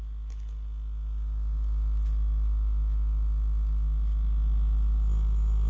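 A homemade hair-spray-can coaxial thermoacoustic Stirling engine running: a loud, steady, low drone with overtones that grows louder about one and a half seconds in.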